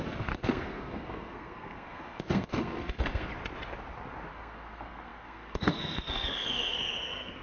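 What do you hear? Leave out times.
Aerial fireworks display: shells launching and bursting in quick succession, with loud booming reports and crackle.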